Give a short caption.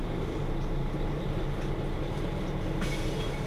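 Mercedes-Benz Citaro G C2 articulated bus's engine idling steadily while the bus stands still.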